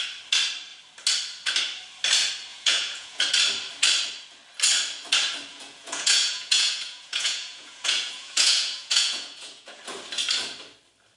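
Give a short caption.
Electric stair-climbing hand truck carrying a gas cylinder on stairs.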